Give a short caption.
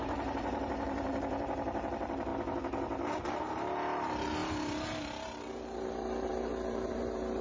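MotoGP prototype racing motorcycles, four-cylinder 1000 cc engines, running at a fast idle with sharp throttle blips.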